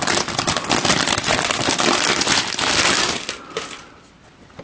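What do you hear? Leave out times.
Clear plastic packaging crinkling and rustling as hands open it and slide out a folded cotton tenugui. Scattered light handling clicks come first.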